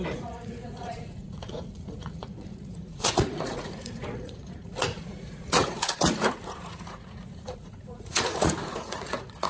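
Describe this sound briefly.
Steam-filled cans imploding as they are plunged upside down into ice water: a series of about five sharp cracks.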